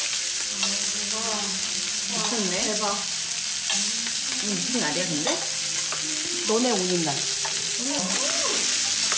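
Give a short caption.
Thick beef striploin steaks sizzling as they sear on a hot steel griddle plate.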